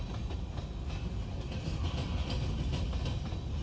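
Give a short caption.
A train rolling past close by: steady, loud wheel-on-rail noise with repeated clicks from the wheels.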